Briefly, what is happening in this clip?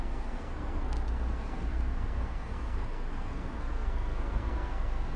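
Steady city street traffic noise, a low rumble with an even hiss over it.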